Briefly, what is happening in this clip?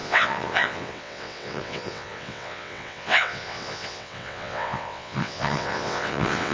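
Scottish Terrier giving short, repeated play barks while chasing a football, in bursts with pauses between them.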